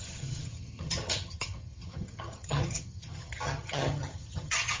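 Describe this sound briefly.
Eggs being cracked with a metal spoon: irregular sharp taps of the spoon on the shells and clinks against a glass bowl, with brief rustling in between.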